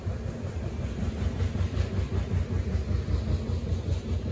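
Coal hopper cars of a freight train rolling past: a steady low rumble of steel wheels on rail, with repeated wheel clacks over the rail joints.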